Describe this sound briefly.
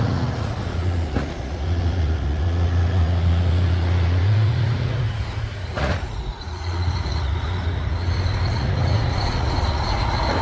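Heavy diesel trucks pulling away one after another, engines running under load and rising in pitch as they accelerate through the gears.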